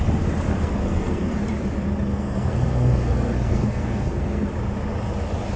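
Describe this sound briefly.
Highway traffic passing close by: heavy trucks and cars going past at speed, several passes swelling up and fading over a steady low rumble.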